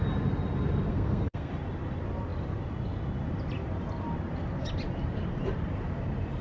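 Steady rumbling background noise, broken by a brief dropout just before one and a half seconds in, with a few short high chirps from house sparrows bathing in a shallow water dish.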